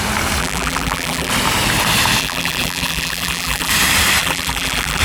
Sound effects > Vehicles
A car passing by from distance on Lindforsinkatu 2 road, Hervanta aera. Recorded in November's afternoon with iphone 15 pro max. Road is wet.
rain, tampere, vehicle